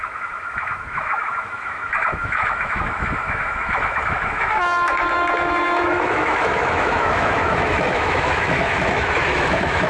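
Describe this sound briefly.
A Renfe class 269 electric locomotive approaches with a high ringing from the rails that grows steadily louder.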